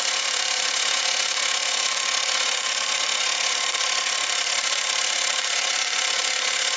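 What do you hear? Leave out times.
Excavator-mounted hydraulic top-hammer rock drill boring into rock: the drifter hammers and turns the drill rod steadily without a break, a mostly high-pitched mechanical noise with little low rumble.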